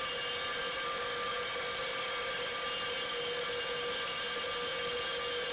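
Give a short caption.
Reciprocating saw running steadily with a Milwaukee Torch Nitrus Carbide blade rasping through a steel pipe. The saw is worked one-handed, so the blade cuts slowly under little more than the saw's own weight.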